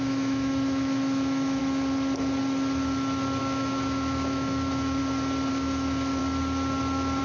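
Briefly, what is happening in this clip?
Ship's machinery running with a steady, constant-pitched drone over a low rumble.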